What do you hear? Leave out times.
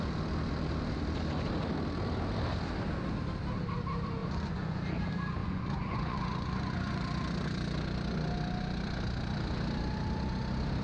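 Go-kart engine running at racing speed, its pitch gliding gently up and down through the corners, under heavy wind rush from driving on the open kart.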